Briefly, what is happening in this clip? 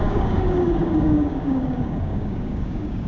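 Zero FXS electric motorcycle's drive whining as it pulls away and rides.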